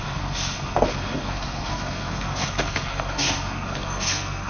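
Heavy truck's diesel engine running at a steady pitch, with a few short hisses breaking in.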